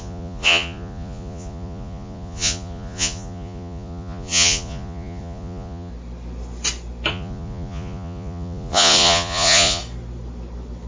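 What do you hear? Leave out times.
Wire-mesh strainer and spoon knocking and scraping against a cooking pot as drained rice is shaken and scraped into it: scattered sharp clinks and knocks.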